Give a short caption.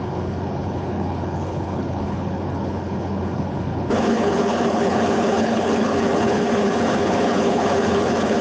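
Steady machinery drone of a cargo ship.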